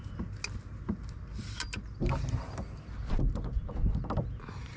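Scattered clicks and knocks of a landing net and gear being handled on a bass boat's deck, with a louder low thump about three seconds in.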